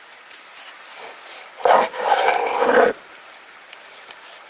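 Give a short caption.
Large knife slicing through a seared steak on a wooden cutting board: about five bursts of rasping strokes through the crust, several marked by a sharp knock of the blade on the board.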